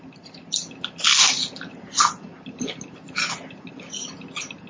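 A person biting and chewing crunchy tortilla chips from chicken nachos: a string of irregular crunches, the loudest about one and a half seconds in.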